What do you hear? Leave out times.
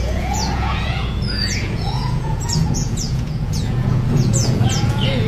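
Branjangan (Horsfield's bush lark) singing: a run of quick, sharp downward-sweeping chirps mixed with lower warbled notes, over a steady low background rumble.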